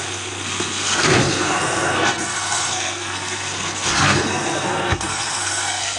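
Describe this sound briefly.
Carpet extraction machine running steadily, its vacuum hissing as a stair wand is worked over stair carpet.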